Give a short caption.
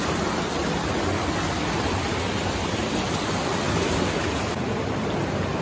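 Shallow rocky mountain stream rushing and splashing over boulders in small cascades.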